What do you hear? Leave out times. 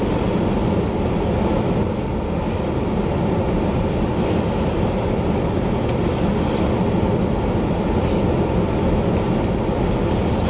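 Enclosed autorack freight cars rolling past at speed: the steady, loud noise of steel wheels running over the rails.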